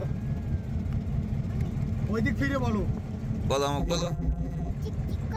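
A river trawler's diesel engine running steadily, a loud low drone with a fast, even pulse. Short bursts of voices come over it three times.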